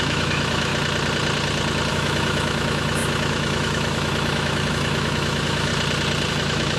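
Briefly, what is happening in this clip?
The diesel engine of a ride-on vibratory plow runs steadily at a constant speed while it pulls PVC irrigation pipe and control wire underground.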